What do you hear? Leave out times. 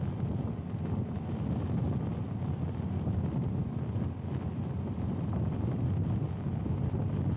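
Wind buffeting the microphone of a helmet camera on a BMW R 1250 GS Adventure motorcycle riding a gravel road: a steady low rumble with no clear engine note.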